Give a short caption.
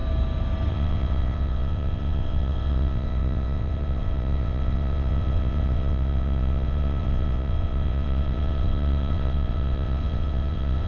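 Helicopter cabin noise in steady flight: a deep, even rotor and engine rumble with several constant whining tones above it.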